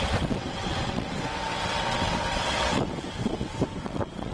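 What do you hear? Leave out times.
A UAZ off-roader's engine running under heavy load as it churns through a waterlogged reed marsh, its pitch rising and falling with the throttle.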